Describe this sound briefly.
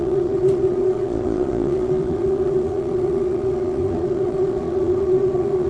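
Airport metro express train running on its line, its electric traction drive whining over the rumble of the wheels on the rails.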